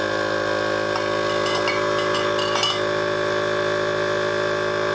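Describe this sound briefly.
The electric vacuum pump of an All In One Wine Pump runs with a steady, many-toned hum, pulling vacuum that draws wine up the tubing into the bottles.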